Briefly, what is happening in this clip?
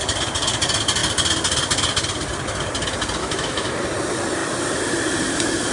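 Ride-on miniature railway train running along its track: a steady mechanical running sound with the rumble and clatter of the wheels on the rails.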